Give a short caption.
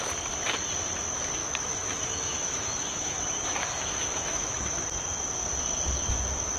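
Insects in full chorus, giving one steady high-pitched shrill.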